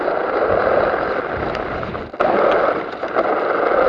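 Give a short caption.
RC car driving over gravel, its tyres crunching steadily on the loose stones under the motor, heard from a microphone on the car itself.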